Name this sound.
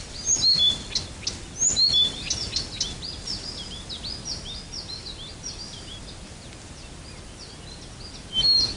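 bird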